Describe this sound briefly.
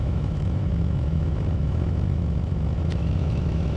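Tractor engine running steadily while plowing snow, a constant low drone with no change in speed.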